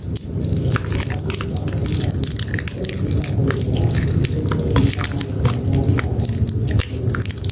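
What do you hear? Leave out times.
A water-soaked bar of Dermythol Green soap being squeezed and kneaded by wet hands into soft mush and lather: dense, irregular wet crackling and squishing, over a low steady background hum.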